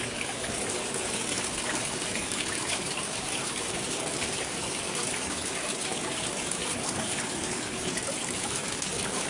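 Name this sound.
rainwater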